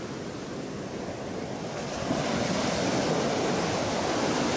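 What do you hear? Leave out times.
Ocean surf breaking and washing up a sandy beach, swelling and fading with each wave.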